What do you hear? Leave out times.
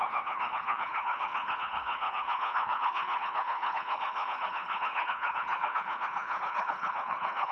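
Steam locomotive exhaust chuffing from a Soundtraxx Tsunami DCC sound decoder, played through the small speaker in an HO scale 2-8-2 Mikado model as it runs.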